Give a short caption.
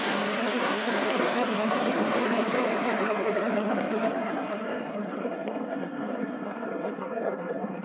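Blue Origin New Shepard's BE-3 liquid-hydrogen rocket engine at liftoff: a loud, steady rumble as the rocket clears the tower.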